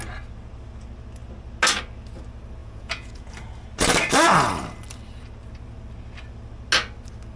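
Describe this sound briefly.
Cordless power tool run in three short bursts on the 7/16 bolts of a snowmobile motor plate, its whine falling in pitch as it spins down each time, with a few light metallic clinks between the bursts.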